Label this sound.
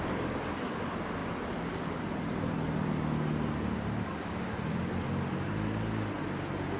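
traffic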